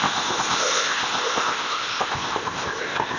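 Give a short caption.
A train approaching and passing close by, its wheels running over the rails with a steady loud rush and many quick knocks.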